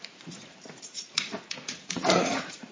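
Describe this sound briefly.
Two dogs, a Siberian husky and a black dog, play-fighting: a run of short, irregular dog vocalisations mixed with scuffling.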